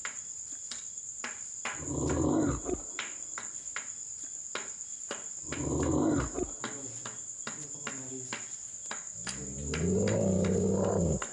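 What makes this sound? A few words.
crickets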